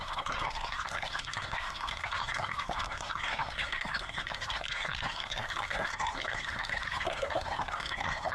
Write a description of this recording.
Ambient recording of Coler Creek fades to hydrophone recording at 45 seconds and then back to ambient at 1:15.